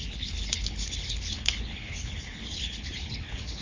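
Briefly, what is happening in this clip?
Small birds chirping in the background over a steady low rumble.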